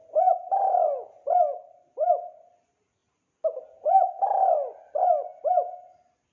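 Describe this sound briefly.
Spotted dove cooing.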